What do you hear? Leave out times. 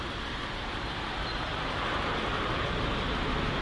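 Street traffic: cars passing one after another, tyre and engine noise swelling and easing.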